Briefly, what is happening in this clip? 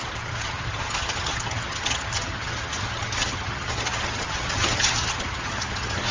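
Irregular light clicks and rustles, as of parts and packaging being handled close by, over a low steady hum.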